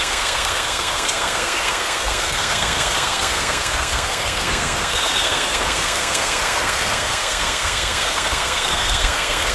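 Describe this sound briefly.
Shallow river running over a gravel bed: a steady rush of flowing water.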